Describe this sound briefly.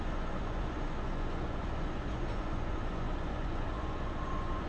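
Diesel engine of a 75-ton heavy rotator tow truck running steadily close to the microphone, with a low, even drone that does not change.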